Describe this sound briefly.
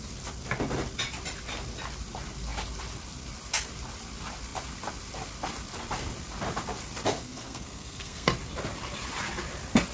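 Wooden spoon stirring and scraping ground beef around a non-stick frying pan, with irregular clicks and knocks of the spoon against the pan.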